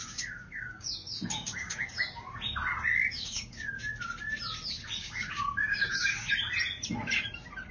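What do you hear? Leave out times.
White-rumped shamas (murai batu) giving rapid, varied courtship and mating calls: quick whistles, chatters and harsh squawks.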